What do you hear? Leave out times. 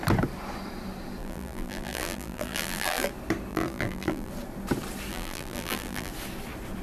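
Handling noise as a glass plasma tube is unwrapped from its white protective wrapping: short rustles and scrapes of the wrapping with scattered light clicks and taps.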